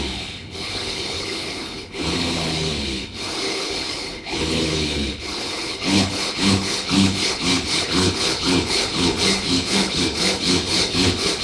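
Forceful breathing in and out through the right nostril with the left nostril held shut: Surya Bhastrika, the bellows breath. It starts with slow, deep breaths about one a second, then speeds up to rapid, even pumping at about three breaths a second, which fades out near the end.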